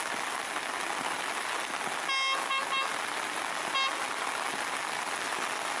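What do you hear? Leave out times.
Heavy rain falling steadily.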